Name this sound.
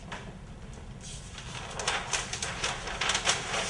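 rustling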